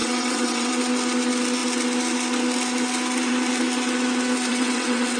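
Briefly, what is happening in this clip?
Electric mixer grinder with a stainless steel jar blending watermelon chunks and ice.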